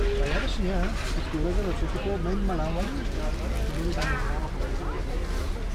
Maybachufer, weekly market - market walking
Maybachufer market walk, spring Tuesday, sunny but nor warm, rather quiet market, i.e. not so much sellers shouting.
field radio - an ongoing experiment and exploration of affective geographies and new practices in sound art and radio.
(Tascam iXJ2/iPhoneSE, Primo EM172)
Berlin, Deutschland, 7 May 2019